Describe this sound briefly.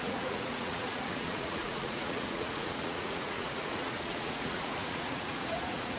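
Steady rushing of a small waterfall pouring into a rocky pool, with shallow rapids running over stones.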